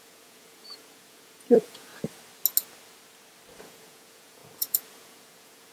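Computer mouse button clicked twice, about two seconds apart, each click a quick press-and-release pair. Shortly after a spoken 'yep' comes one low knock.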